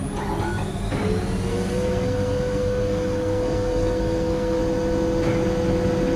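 Kyocera KM-2550 photocopier warming up after power-on. A few clicks come first, then its motors wind up in a rising whine between about one and two seconds in and settle into a steady hum. It is the start-up cycle of a machine now booting normally with its EEPROM moved to the working main board.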